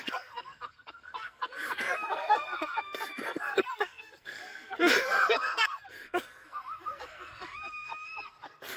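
Men laughing hard, with whoops and a few held high-pitched cries; the loudest burst of laughter comes about five seconds in.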